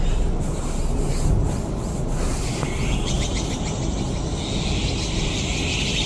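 Birds outside calling, faint at first, then a fast run of rapid repeated chirps starting about two and a half seconds in and carrying on, over a low steady background of outdoor noise.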